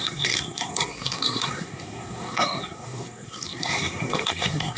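Fishing reel being wound in to retrieve the line, its mechanism ticking irregularly, with a sharper click about two and a half seconds in and a louder one near the end.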